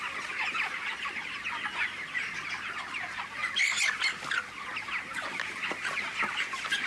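A large flock of 33-day-old broiler chickens chirping and clucking steadily, many birds calling at once, with a few louder calls about halfway through.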